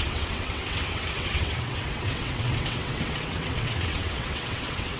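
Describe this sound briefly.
Steady rain falling, an even hiss of drops.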